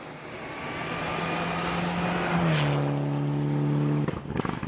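Rally car passing at speed on a snowy stage: its engine note builds, drops sharply in pitch as it goes by about two and a half seconds in, then breaks into a spatter of crackles near the end.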